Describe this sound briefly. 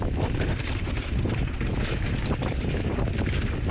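Steady wind rumble on the microphone of a mountain bike riding a dirt singletrack, with frequent short knocks and rattles from the bike jolting over the rough trail.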